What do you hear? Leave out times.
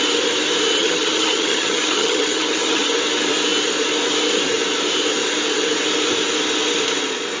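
Electric hand mixer running steadily, its spiral wire hooks whisking a runny egg mixture in a plastic bowl.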